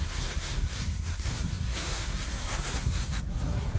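Wind buffeting the microphone, a loud steady rumble, with the hiss of a garden sprayer wand misting liquid onto a currant bush; the hiss is brighter about halfway through.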